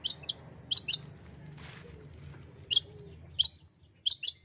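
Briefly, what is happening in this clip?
Long-tailed shrike singing in bursts: rapid chattering phrases.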